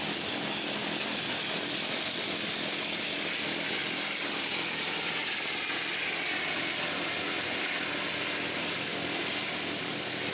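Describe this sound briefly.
Airbus H120 (EC120B) helicopter's turboshaft engine and rotors in flight.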